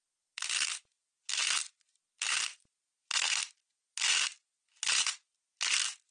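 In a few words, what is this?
salt grinder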